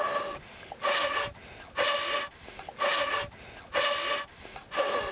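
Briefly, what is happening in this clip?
A boy blowing hard onto glowing embers in a wood-fired hearth to rekindle the fire.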